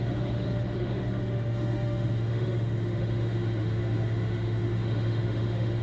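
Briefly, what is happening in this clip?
A vehicle's engine running steadily, heard from inside its cab as it moves slowly.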